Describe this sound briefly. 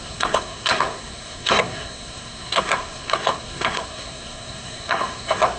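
Pushbuttons on a Viking VFR-400 release control panel being pressed repeatedly: about a dozen sharp clicks, many in quick pairs, at an uneven pace.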